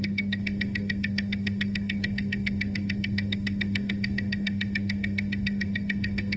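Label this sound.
watch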